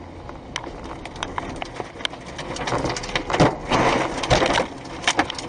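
Tornado wind and flying debris heard from inside a car: rain and debris strike the body and windscreen in many sharp knocks, and the wind noise swells to its loudest about two and a half to four and a half seconds in.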